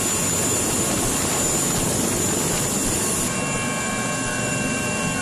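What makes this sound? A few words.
helicopter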